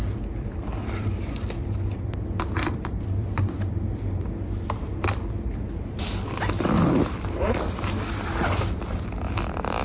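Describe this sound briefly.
Packing a fabric laptop bag by hand: rustling, a few sharp clicks and knocks, and stretches of zipper and fabric noise, over a steady low hum.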